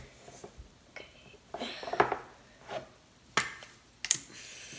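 Sharp plastic clicks and knocks as the cap of a can of shaving cream is pried off by hand, the loudest about two, three and a half and four seconds in, followed by a faint steady hiss near the end.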